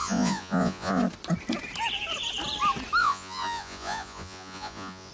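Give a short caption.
Grey wolf pups whining and squeaking in many short, high, arching cries.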